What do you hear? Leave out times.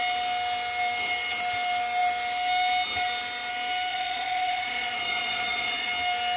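Autoommo cordless handheld vacuum's 70-watt motor running with a steady high whine.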